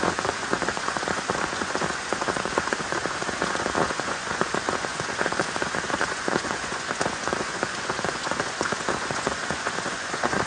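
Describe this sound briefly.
Heavy rain falling steadily, a dense patter of drops splashing into puddles on muddy ground.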